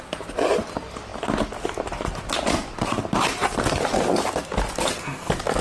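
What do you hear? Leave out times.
A cardboard box being handled and opened, with scattered taps and knocks.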